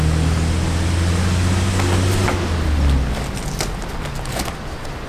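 A low, steady engine drone that drops in pitch and fades out about three seconds in. Over it come a few light clicks and rustles as the liferaft's canopy door is drawn shut with its cord.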